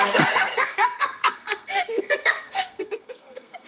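A woman and a man laughing heartily, a quick run of laughs that thins out near the end.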